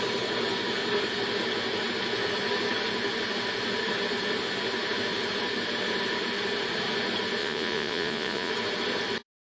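A steady hiss with a faint high hum running through it, cutting in and out abruptly.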